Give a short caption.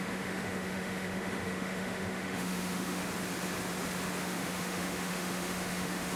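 Small boat's outboard motor running at speed, with rushing water and wind buffeting the microphone. The engine's hum and the noise change abruptly several times.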